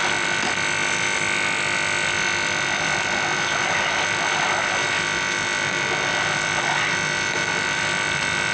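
Semolina halwa bubbling in a pan while a metal spoon stirs it, over a steady hiss, with a few light clicks of the spoon against the pan.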